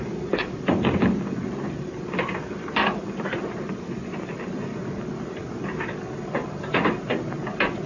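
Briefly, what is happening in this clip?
A single-engine aircraft engine running steadily on the ground.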